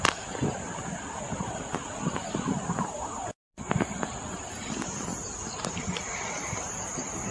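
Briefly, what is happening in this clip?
Insects trilling in a steady, high, even tone, with a few faint clicks.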